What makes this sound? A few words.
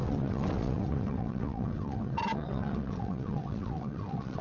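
police siren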